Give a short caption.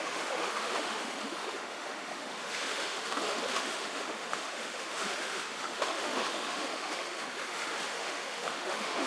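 Water washing and lapping close by, a steady rushing, splashing noise that swells and eases.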